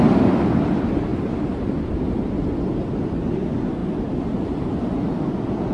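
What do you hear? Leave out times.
Wind buffeting the microphone over a steady rush of open sea.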